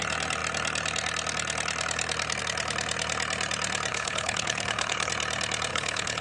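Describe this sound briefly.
Antique farm tractor engine running steadily under load as it tows a weighted stone-boat sled in a tractor pull.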